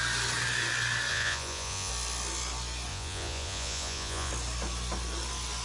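Electric straight-knife cloth cutting machine running with a steady motor hum as its reciprocating blade cuts through a thick stack of layered fabric. A higher-pitched part of the sound stops about one and a half seconds in, while the hum carries on.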